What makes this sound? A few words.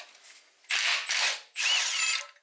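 power tool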